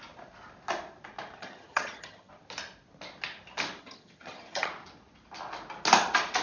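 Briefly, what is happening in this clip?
Clear plastic eyelash case being handled as lash tweezers are fitted into its bottom compartment.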